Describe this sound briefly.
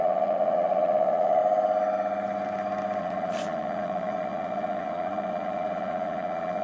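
Rebuilt ATB three-phase induction motor, fitted with new bearings and run on single phase through a 30 microfarad capacitor, running steadily with a hum and a strong steady whine. A few light clicks come and go over it.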